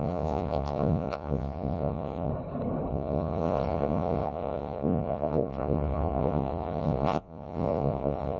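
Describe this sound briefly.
Water rushing and splashing along a fishing kayak's hull as it is paddled downwind through choppy sea, rising and falling with the waves.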